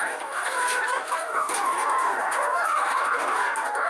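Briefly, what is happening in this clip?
A large flock of caged laying hens clucking in a continuous overlapping chatter of many short calls.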